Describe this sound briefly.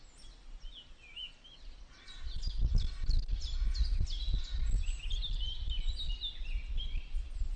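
Birds chirping and calling in quick, repeated short notes.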